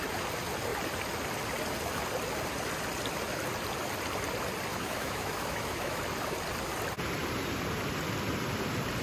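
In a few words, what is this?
stream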